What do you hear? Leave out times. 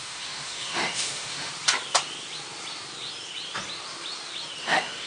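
Outdoor background of a bird's repeated high chirps in short runs.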